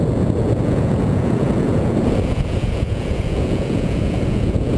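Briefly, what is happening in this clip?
Wind buffeting a pole-mounted GoPro's microphone in tandem paraglider flight.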